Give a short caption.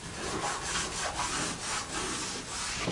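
A hand rubbing and scraping across the sketched surface of a mural in quick, repeated strokes.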